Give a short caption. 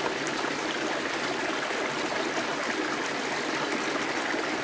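A forest stream running steadily, a continuous rush of water.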